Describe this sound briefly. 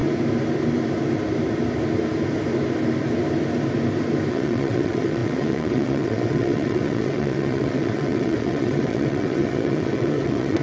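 A steady, even mechanical hum that does not change.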